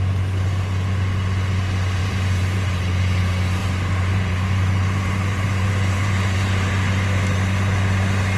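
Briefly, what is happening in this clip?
Heavy construction machine's diesel engine running steadily with a deep, even drone.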